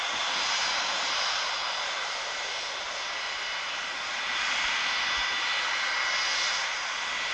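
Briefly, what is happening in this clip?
Boeing 707's four Pratt & Whitney JT3D turbofans running at taxi power: a steady rush of jet noise with a high whine held near one pitch. The noise swells a little at times as the aircraft taxis past.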